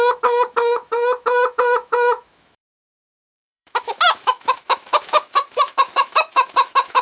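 Domestic chicken clucking: a run of about nine evenly spaced calls, a pause of about a second and a half, then a second, faster and more uneven run of clucks.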